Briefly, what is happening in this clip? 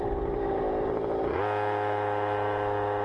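Go-Ped GTR scooter's small two-stroke engine running under way. Its pitch rises.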